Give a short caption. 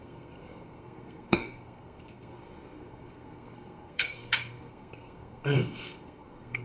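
Metal knife and fork clinking and scraping on a plate while food is cut and eaten: a scatter of short, sharp clinks.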